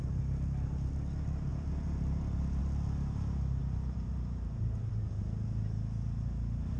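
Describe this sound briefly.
CFMoto UForce side-by-side's engine running as it drives along a gravel trail, a steady low drone that shifts in pitch a few times, heard close from the hood.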